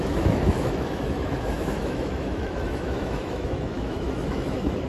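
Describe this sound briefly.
A New York City subway train pulling into an elevated station, its steel wheels rumbling and clacking over the rails on the steel structure.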